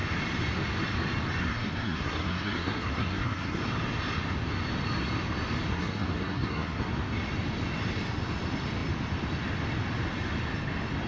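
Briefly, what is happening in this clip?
Multirotor camera drone's propellers and motors whirring steadily, with a faint high whine over the noise.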